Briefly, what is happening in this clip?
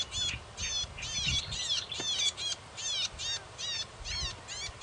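Golden-headed cisticola calling.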